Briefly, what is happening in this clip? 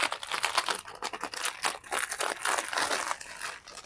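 Clear plastic bag of diamond-painting drill packets crinkling as it is handled and turned over.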